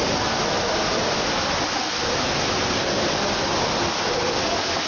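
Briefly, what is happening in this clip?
Swimmers doing front crawl, their arm strokes and kicks making continuous splashing that merges into a steady, loud wash of water noise in an echoing pool hall.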